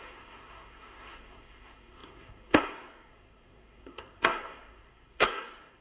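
Three sharp, loud clacks, about a second or so apart, each with a brief echo, over a low steady room hum.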